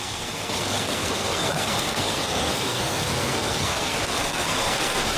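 Steady outdoor background hiss with a faint, continuous high-pitched tone; no distinct events stand out.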